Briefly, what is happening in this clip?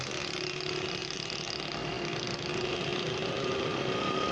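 Road traffic noise: truck and motorcycle engines running, a steady dense mix of engine sound with no single vehicle standing out.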